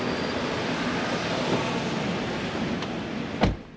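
Steady rushing noise, even across high and low pitches, ended by a sharp thump about three and a half seconds in, after which it drops much quieter.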